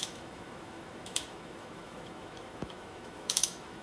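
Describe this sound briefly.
Hand ratchet clicking in a few short bursts with pauses between, as it is swung back and forth on a 9/16 oil pump bolt.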